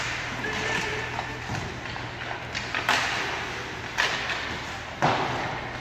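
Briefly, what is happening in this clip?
Ice hockey play: about ten sharp knocks of puck and sticks striking the boards and glass, spaced irregularly, each echoing in the arena over a steady background hum.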